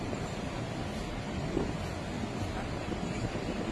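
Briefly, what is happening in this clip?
Steady low outdoor rumble of wind and traffic noise on a phone microphone, with faint voices in the background.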